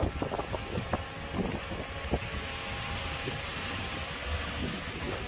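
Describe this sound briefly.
Diesel engine of heavy earthmoving machinery running steadily.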